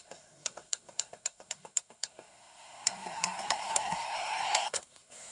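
Quick button clicks, about seven a second for some two seconds, as a DVD is skipped ahead to track 12. Then a steady whirring hiss swells in, holds for about two seconds and cuts off suddenly.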